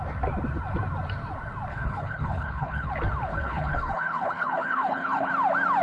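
Yelp-type siren: quick repeated falling wails, about three a second, getting louder over the last few seconds. A low rumble under it cuts off about four seconds in.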